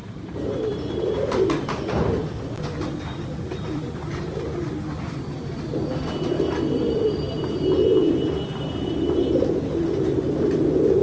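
Fancy pigeons cooing: a run of low, rolling coos repeating about once a second, with a couple of sharp clicks about one and a half seconds in.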